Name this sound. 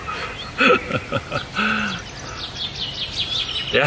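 bird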